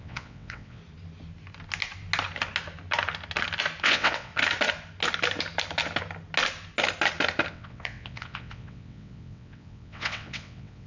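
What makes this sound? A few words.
plastic packaging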